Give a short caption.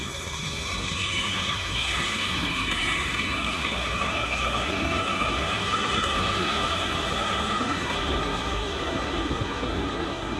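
South West Trains Class 444 Desiro electric multiple unit pulling away, its traction motors setting up a whine of several tones that climbs slowly as it gathers speed, over the steady rumble of wheels on rail.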